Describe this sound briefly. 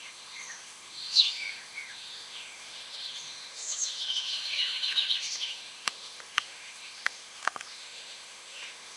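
Wild songbirds calling.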